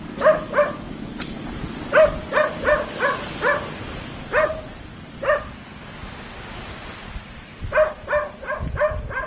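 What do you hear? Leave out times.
A dog barking over and over in quick runs of short barks.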